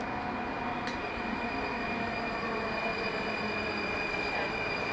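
Vagonmash S81 metro car heard from inside as it brakes into a station. The running gear rumbles under a steady high-pitched squeal from the wheels and brakes.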